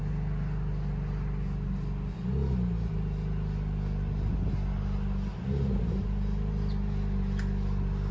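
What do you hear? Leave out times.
McLaren Artura's 3.0-litre twin-turbo V6 running at low revs.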